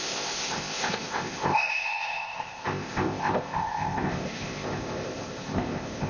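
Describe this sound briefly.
GWR steam tank locomotive working at low speed.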